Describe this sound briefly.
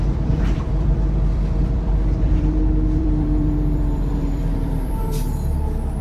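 Inside a Volvo B5LH hybrid double-decker bus on the move: a steady low drone from the drive and road, with a whine that glides up and down in pitch several times, and occasional rattles and clicks from the interior.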